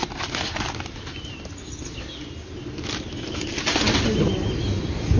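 Crinkly plastic instant-noodle packets rustling as they are handled and put into a wire shopping trolley, in short bursts at the start, around three seconds in and around four seconds in.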